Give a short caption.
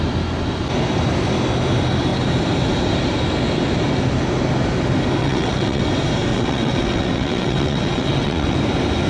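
Jet engines of an Airbus A320-family airliner on the runway, a steady roar with no break.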